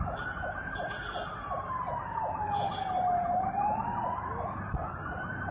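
Emergency vehicle siren wailing, slowly rising and falling in pitch, one full rise and fall about every five seconds. A sharp bang stands out about five seconds in, with a fainter one at the very start.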